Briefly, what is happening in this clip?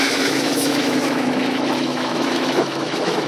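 A RIB's outboard motor running steadily under way, with a steady engine hum, water rush and wind on the microphone.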